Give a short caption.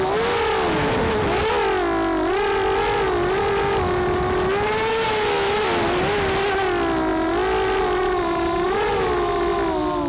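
Brushless motors and propellers of an ImmersionRC Vortex 285 FPV racing quadcopter, heard from its onboard camera: a loud whine whose pitch rises and falls continually with the throttle during acrobatic flying.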